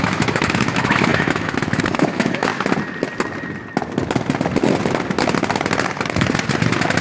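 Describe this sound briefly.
Pyrotechnics going off.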